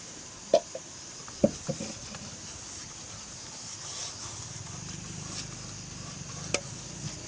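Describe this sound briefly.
Paintbrush strokes rubbing paint onto rough wooden board siding, with a few sharp knocks from time to time, over a steady high chorus of insects.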